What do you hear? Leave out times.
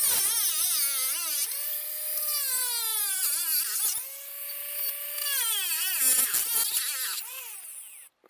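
Cordless angle grinder grinding down the edges of roof tiles that sit too high under a dry verge, in two long runs; its high whine dips in pitch as the disc bites into the tile and recovers between passes. In between, short clicks and knocks of the verge pieces being handled and fitted.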